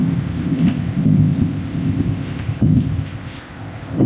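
Microphone handling noise: a low, uneven rumble as the mic on its boom stand is moved and adjusted, with a sharper knock about three seconds in.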